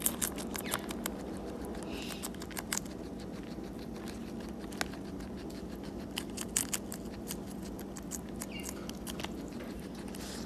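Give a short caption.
A guinea pig chewing a romaine lettuce leaf: rapid, crisp crunching clicks in bursts with short pauses between them. A steady low hum runs underneath.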